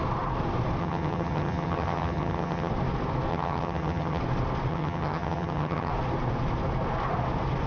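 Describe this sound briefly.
Car driving steadily: even engine and tyre noise heard from inside the cabin.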